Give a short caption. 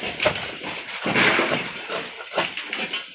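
Long poles scraping and jabbing at a compacted volcanic sand cliff face, with loose sand and grit coming down in irregular short rushes.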